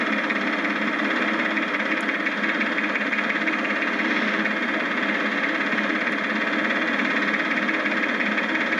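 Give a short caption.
Super 8 film projector running.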